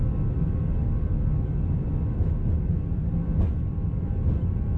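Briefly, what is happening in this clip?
Airliner rolling along a runway, heard from the cockpit: a loud, steady low rumble from the engines and wheels.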